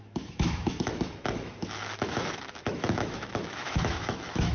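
Fireworks display with aerial shells bursting in quick, irregular bangs and crackling. Several heavier deep booms stand out among them.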